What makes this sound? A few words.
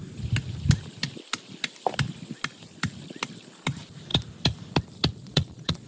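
rain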